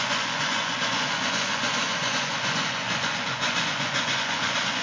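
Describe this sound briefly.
Articulated compound steam locomotive C&O 1309, a 2-6-6-2 Mallet, working hard upgrade: a dense, steady rush of exhaust chuffs and steam.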